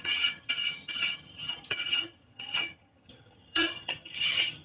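A metal utensil scraping and clinking against a stainless steel plate and mixer jar as ingredients are pushed into the jar, with the steel ringing after each stroke. There is a sharp clink near the end.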